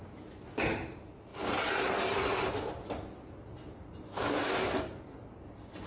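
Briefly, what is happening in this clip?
Handling noises of a petrol-filled fuel tank can and its electric fuel pump being fitted together and lifted into place: a sharp knock.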